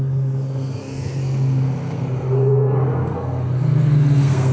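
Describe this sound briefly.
Engine of a vintage Sultana coach bus driving ahead in traffic, heard from a car following behind. A steady low drone, with the engine note climbing in pitch a few times as the bus accelerates.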